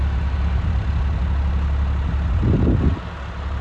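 John Deere 5405 tractor's diesel engine running with a steady low drone while pulling a rotavator through soil, with a short louder burst about three seconds in.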